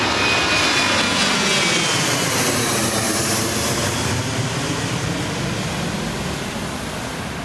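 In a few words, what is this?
airplane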